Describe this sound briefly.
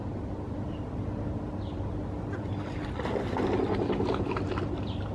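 Wetland ambience: a steady low background rumble with faint, short bird calls scattered throughout.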